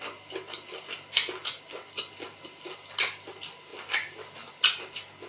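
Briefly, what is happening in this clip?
Close-miked eating sounds: wet chewing and lip-smacking, with irregular sharp mouth clicks, as rice and beans porridge is eaten by hand and fingers are licked.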